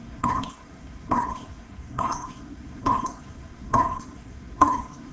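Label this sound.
ticking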